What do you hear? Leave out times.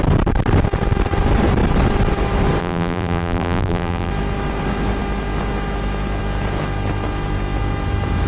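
Audio of an Aurora 90GT micro drone's analog FPV feed during flight: a loud, steady buzz of several fixed tones over hiss.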